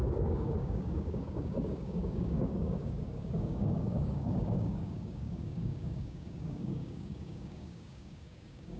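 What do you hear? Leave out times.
A long roll of thunder over steady rain.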